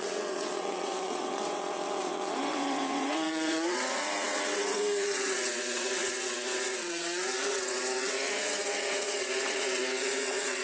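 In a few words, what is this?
two-stroke engine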